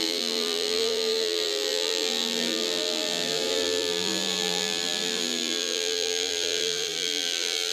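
Cordless drill running at high speed with a 9/16-inch bit, boring through a boat's fiberglass hull and gel coat under medium pressure: a steady motor whine whose pitch sags slightly as the bit works through.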